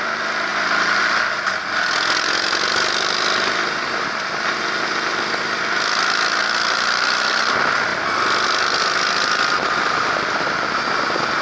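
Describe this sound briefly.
Harley-Davidson Electra Glide's air-cooled V-twin engine running under way, heard with heavy rushing wind on the microphone.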